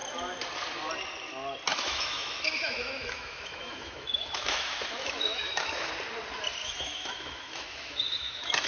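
Badminton play across a gym hall: a few sharp racket strikes on shuttlecocks ringing in the hall, short high squeaks of sneakers on the wooden court floor, and players' voices in the background.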